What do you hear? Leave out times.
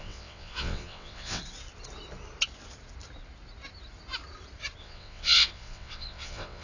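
Aviary birds calling now and then in short chirps, with occasional brief rustling sounds.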